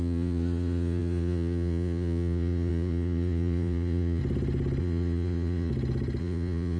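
2011 Honda CBF125's single-cylinder four-stroke engine cranking briefly, catching within a fraction of a second, then idling steadily. This is its first start after an oil change and new crankcase gaskets.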